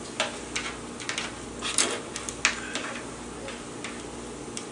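Bamboo serving spoon scooping diced chicken off a tray into a tortilla: a string of small, irregular clicks and taps over a steady low hum.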